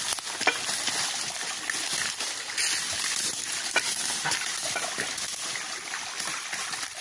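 Shallow stream water running and trickling over rocks, a steady hiss, with scattered clicks and knocks of footsteps on stone.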